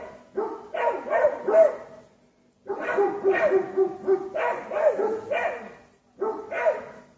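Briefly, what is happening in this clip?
Dogs barking rapidly at a cougar they are holding off, in long runs of barks broken by brief pauses.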